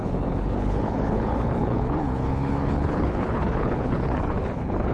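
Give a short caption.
Bajaj Pulsar NS400Z's 373 cc single-cylinder engine running under way. Its pitch climbs several times as it pulls, under heavy wind noise on the handlebar-mounted camera's microphone.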